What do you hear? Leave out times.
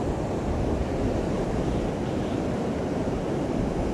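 Steady rush of river current flowing past a wading angler, with wind buffeting the microphone.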